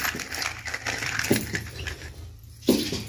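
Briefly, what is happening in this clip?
A dog whimpering and yipping, mixed with sharp clinks of metal plates being handled on concrete.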